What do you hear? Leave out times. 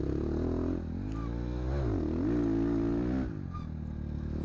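Dirt bike engine revving up and falling back over and over as the throttle is worked along the trail, with occasional short clatter from the bike over rough ground.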